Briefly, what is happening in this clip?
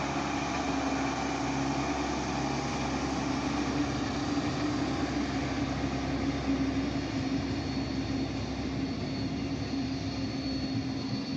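Class 628 diesel multiple unit pulling away from the station, its diesel engine running under load with a steady drone over the rumble of the wheels.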